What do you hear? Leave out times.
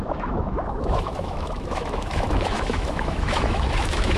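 Sea water rushing along a Think Six surfski's hull as it is paddled through choppy water, under a low wind rumble on the microphone.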